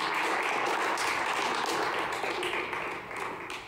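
Audience applause dying away: the clapping thins to a few scattered claps and fades out near the end.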